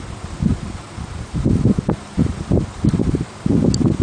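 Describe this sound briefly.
A breeze buffeting the microphone in irregular low thumps.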